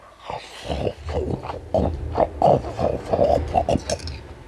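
A person slurping and chewing a mouthful of soggy chow mein noodles: a run of irregular wet mouth noises.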